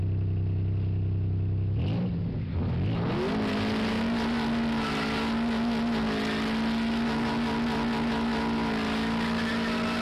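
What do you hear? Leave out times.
Car burnouts: an engine running steadily.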